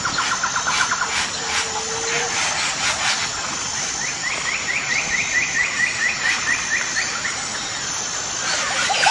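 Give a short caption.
Birds calling in the background.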